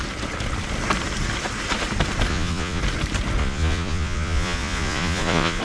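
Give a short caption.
Merida eONE-SIXTY electric mountain bike descending a dirt singletrack: tyres rumbling over dirt, rocks and leaf litter, with frequent clicks and rattles from the bike, and wind buffeting the microphone.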